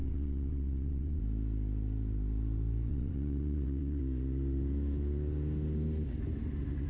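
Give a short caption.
2010 Kawasaki Z750's inline-four engine through an Akrapovic exhaust with the dB killer removed, under way.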